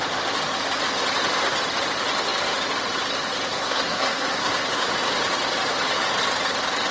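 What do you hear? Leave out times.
Water-well drilling rig's engine running steadily, with muddy flushing water splashing out around the well casing.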